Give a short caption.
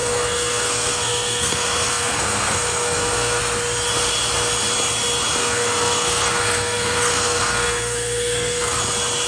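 Handheld vacuum cleaner running on carpet, its motor holding one steady pitch as it sucks up chip crumbs.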